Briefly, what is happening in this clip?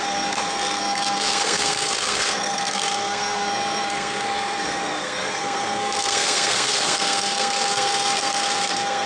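Stick vacuum running steadily with a high whine, its floor head pushed over carpet covered in glitter, beads and grit.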